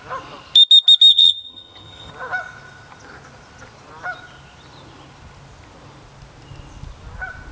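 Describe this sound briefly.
Geese honking repeatedly, on and off, across the water.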